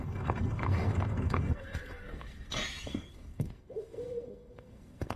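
Clattering hooves and a low rumble of wheels over cobblestones, then a horse whinnies briefly about three seconds in. A short wavering hoot follows.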